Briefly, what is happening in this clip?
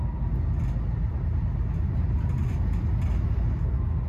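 London bus engine running with a steady low hum.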